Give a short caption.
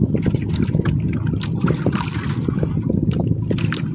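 Sea water sloshing and trickling against the side of a small outrigger boat, with many small splashes and drips.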